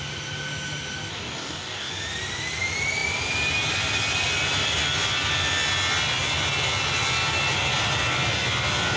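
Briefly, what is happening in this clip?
Airbus A320's IAE V2500 turbofan engines spooling up for takeoff.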